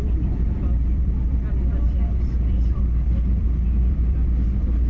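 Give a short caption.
Steady low rumble of an EMU3000 electric multiple unit running at speed, heard from inside the passenger cabin.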